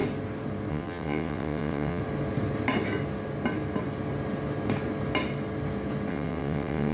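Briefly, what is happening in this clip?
Wooden spatula stirring and scraping food in a nonstick pot on the hob, with a light sizzle and scattered knocks of the spatula against the pot, over a steady hum.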